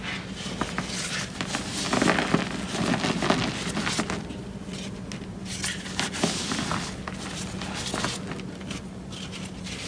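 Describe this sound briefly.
Hands squeezing, crumbling and sifting powdered gym chalk: soft crunching and hissing swishes of powder pouring through the fingers, in irregular handfuls with a few louder swishes.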